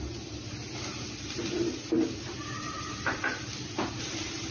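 Chopped vegetables sizzling in butter in a nonstick pan while a spoon stirs them, with a few knocks of the spoon against the pan, the loudest about two seconds in.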